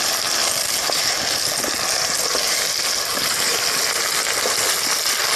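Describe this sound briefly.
Oil sizzling and frying in an aluminium kadai, stirred with a metal slotted ladle that gives scattered clicks against the pan.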